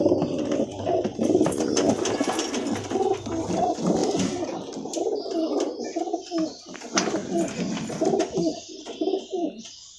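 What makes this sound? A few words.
pigeon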